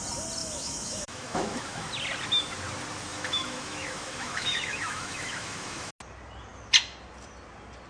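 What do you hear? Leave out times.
A string of short animal clips. First, bird calls over a steady high hiss.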